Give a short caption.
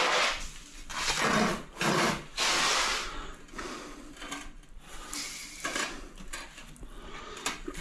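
Tiling work: a trowel scraping and spreading a wet mortar bed in repeated strokes, with a few short dull knocks.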